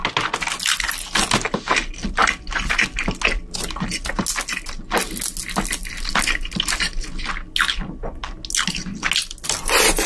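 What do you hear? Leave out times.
A person chewing and crunching food, picked up close by microphones: dense wet clicks and crackles of mouth sounds.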